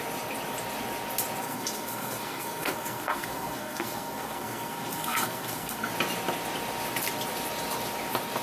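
Small wet squelches and clicks of a skinned spear squid mantle being handled and laid flat on a wooden cutting board, with two sharper clicks about three seconds in, over a faint steady tone.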